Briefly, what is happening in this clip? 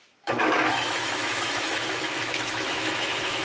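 A few light clicks.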